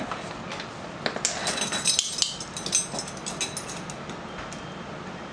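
Set of metal measuring spoons clinking and jangling on their ring, with a burst of light clinks about one and a half seconds in.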